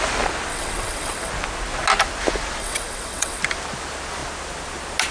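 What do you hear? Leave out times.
Sharp metallic clicks from the breech and lock of an M1849 kammerlader, a breech-loading percussion rifle, as its action is worked by hand.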